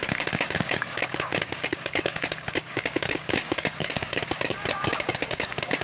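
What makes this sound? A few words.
gunfire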